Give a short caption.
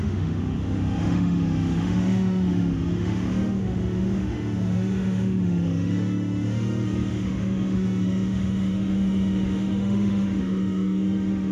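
Mud truck engine running hard at high, steady revs.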